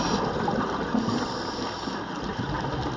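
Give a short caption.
Scuba breathing heard underwater.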